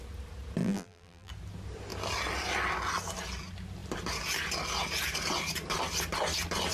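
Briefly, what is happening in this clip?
Metal utensil stirring and scraping thick instant mashed potatoes against a stainless steel bowl, in bursts with short pauses.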